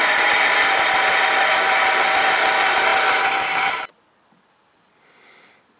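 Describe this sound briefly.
Metal lathe running while the tool turns down a piston casting.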